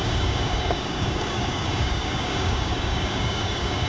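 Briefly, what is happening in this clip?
Steady rush of airflow over the canopy and fuselage of an Alisport Silent-in motorglider soaring with its engine retracted, heard inside the closed cockpit. Faint steady high tones sit above the rush.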